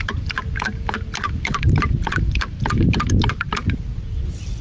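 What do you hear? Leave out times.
Spoon beating eggs in a ceramic bowl.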